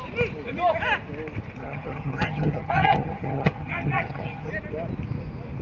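Young footballers' voices calling and shouting across the pitch, with sharp thuds of a football being kicked; one clear kick about three and a half seconds in.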